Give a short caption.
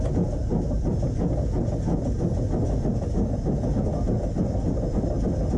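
Taff Vale Railway No.85, a steam 0-6-2 tank locomotive, working under steam at low speed, heard from the top of its boiler: a loud, steady rumble and clatter of exhaust and running gear.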